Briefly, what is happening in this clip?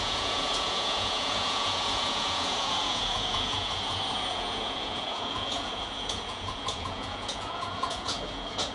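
Marble being worked by hand with a metal tool.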